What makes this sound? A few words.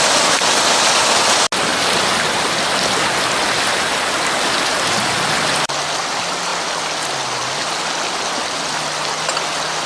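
river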